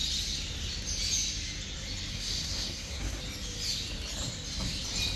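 Many small caged finches chirping and twittering together in a dense, continuous chatter, over a steady low rumble.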